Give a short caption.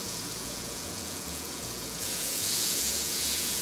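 Cubes of meat sizzling in melted butter on the hot griddle plate of an electric smokeless grill.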